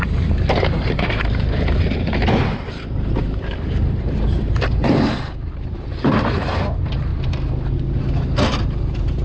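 Small fishing boat's engine idling with a steady low hum, with occasional knocks and scuffs over it.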